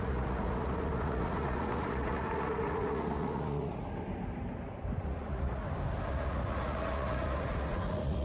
Sound effects > Vehicles
Sun Dec 21 2025 (9)
highway, truck